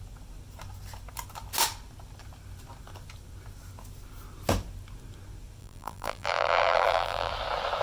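Sharp clicks from handling the plastic body of a National Radicame C-R3 radio/camera, two louder ones about three seconds apart. Near the end its AM radio is switched on and gives a steady hiss of static through its small speaker.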